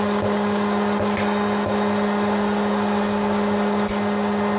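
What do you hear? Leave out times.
Hot-air popcorn machine running: its hot-air fan motor hums steadily while kernels pop in quick, irregular cracks and are blown out of the chute.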